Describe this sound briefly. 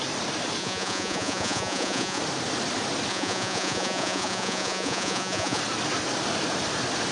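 Heavy rain pouring and floodwater rushing along a street, a steady dense hiss of water.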